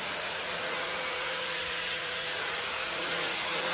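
Sun Joe 3200 electric pressure washer running, its jet spraying onto a concrete driveway: a steady hiss of water with a faint steady hum under it.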